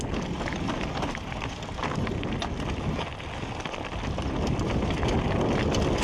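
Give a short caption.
Mountain bike descending a rocky singletrack: continuous clatter and rattle of the bike and its tyres over stones and ruts, dense noise with many short knocks.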